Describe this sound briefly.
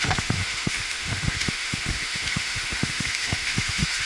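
Shallow stream running over rocks, with irregular footsteps on loose stones and gravel.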